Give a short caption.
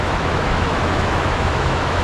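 Steady rushing of a flooded river running high.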